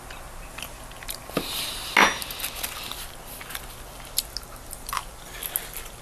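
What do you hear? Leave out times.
A person chewing a mouthful of red beans and rice.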